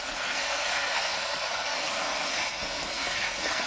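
Ground spice paste frying in hot oil in a pan, with water just added: a steady, dense sizzle, with a metal spatula stirring and scraping the pan.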